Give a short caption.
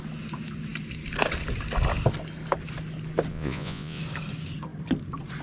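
Spinning reel and rod worked against a hard-fighting hooked fish.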